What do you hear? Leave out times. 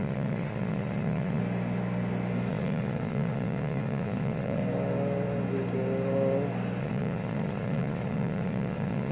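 Steady electrical hum of running workshop equipment, the laser cutter setup's fans or pump, with a few faint clicks as the control software is worked with the mouse.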